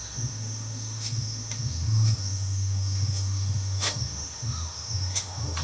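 Knife cutting a wedge into a jambo (rose apple) scion for a cleft graft, heard as a few light clicks, over a steady high insect chirr and a low hum.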